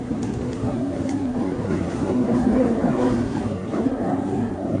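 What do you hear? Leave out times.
Singapore MRT train running, heard from inside the carriage: a steady rumble with a faint whine that rises in and fades out several times.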